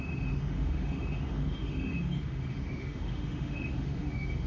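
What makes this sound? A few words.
ambient noise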